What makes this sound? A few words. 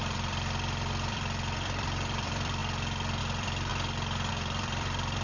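lawn tractor engine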